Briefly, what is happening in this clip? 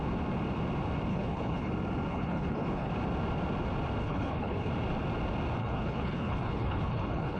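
Yamaha FJ-09 sport-touring motorcycle cruising at a steady speed: its three-cylinder engine running evenly under a loud, constant rush of wind and road noise, with no shifting or revving.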